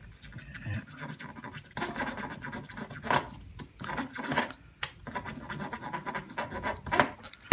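Irregular scraping and rubbing of a soldering iron tip worked against a small brass-tube nipple on a throttle cable wire as the wire is turned to spread the solder all over it, with a few sharper clicks in the second half.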